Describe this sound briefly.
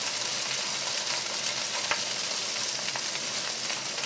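Mushrooms and garlic sizzling in hot oil in a pan, stirred with a wooden spatula, with a few light scrapes and taps.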